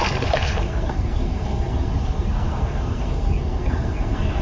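A small splash as a released small channel catfish drops back into the river, then faint, repeated short chirping calls of distant birds over a low, steady background rumble.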